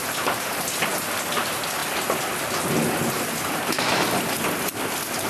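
Torrential rain falling steadily on a timber deck, with scattered drips ticking now and then.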